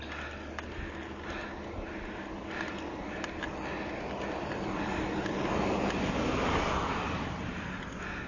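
Mountain bike rolling uphill on a concrete road: steady tyre and road noise with wind on the handlebar-mounted microphone. A louder rushing noise swells through the middle and fades near the end.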